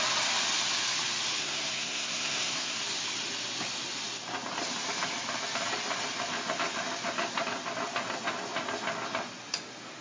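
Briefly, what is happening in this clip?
Hot oil sizzling in a small cast-iron pan on a gas burner.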